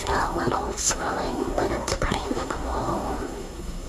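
A person whispering softly and close, with a few sharp clicks near the start and about two seconds in.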